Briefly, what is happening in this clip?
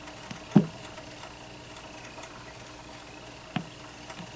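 A few soft, separate taps and clicks from handling a nail polish bottle, its brush and a makeup sponge, over quiet room tone with a faint steady high tone.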